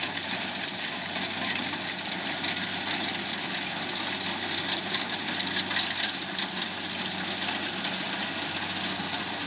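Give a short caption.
Kubota rice combine harvester running steadily under load as it cuts through standing rice, its engine drone mixed with the mechanical rattle of the cutter and threshing works. It grows a little louder as the machine comes closer.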